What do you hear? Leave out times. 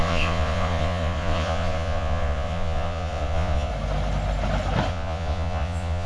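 Diesel engine of a tracked hydraulic excavator running steadily while it digs, with short metallic knocks and clanks over the engine.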